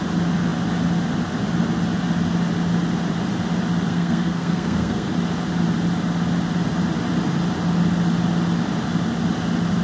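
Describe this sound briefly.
Steady low mechanical drone with a constant hum, unbroken throughout.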